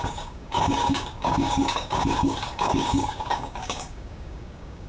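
Irregular metal clicks and clinks from hand work on a pit bike's parts, a quick run of small knocks over about four seconds that then stops.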